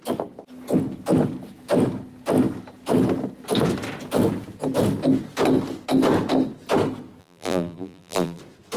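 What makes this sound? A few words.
hammer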